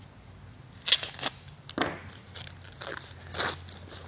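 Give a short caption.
White packing wrap torn and crumpled by hand while a grill part is unwrapped.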